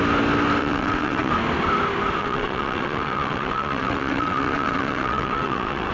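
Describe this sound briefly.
Motorcycle engines running on a group ride, several pitches shifting up and down as the bikes change speed, over steady road and wind noise.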